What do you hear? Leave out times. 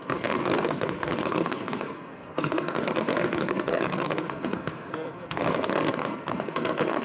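Aerial fireworks display: shells bursting in dense barrages of bangs and crackle, broken by short pauses.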